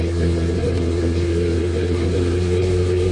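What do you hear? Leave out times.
Vespa GTS scooter's single-cylinder four-stroke engine running steadily at cruising speed on the open road, holding an even note.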